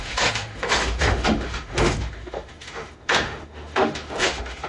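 Rotten plywood floor sheet of a Toyota Coaster bus being pried and ripped up: an irregular string of cracks, scrapes and thuds as the soft, rotted board tears away from the floor.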